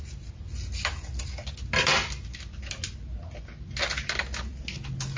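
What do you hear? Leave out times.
A metal spoon clinking against a small ceramic bowl and a stainless-steel mixing bowl while scallion oil is spooned out.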